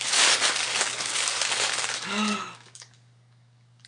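White tissue paper crinkling and rustling as it is pulled away from a tumbler, stopping a little under three seconds in. A brief voiced hum sounds just before it stops.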